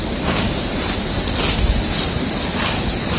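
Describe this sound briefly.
Hand sickle cutting grass.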